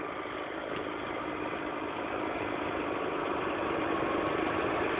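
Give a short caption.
Massey Ferguson 5470 tractor's diesel engine running steadily while pulling a plough, getting steadily louder as it draws near.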